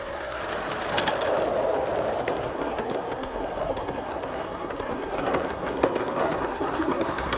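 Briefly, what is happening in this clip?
O gauge model train running on garden track.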